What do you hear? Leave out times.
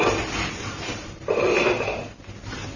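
White foam packing sheet rustling and rubbing in irregular bursts as it is unfolded by hand.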